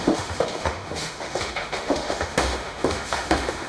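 Footsteps of people walking on a hard corridor floor, about two steps a second.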